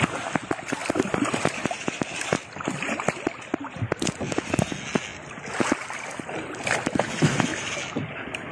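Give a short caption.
Choppy sea waves splashing and slapping against the hull of a small outrigger canoe, with many short knocks scattered throughout.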